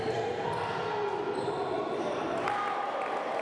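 Basketball bouncing on a hardwood gym floor during play, with voices echoing in the hall.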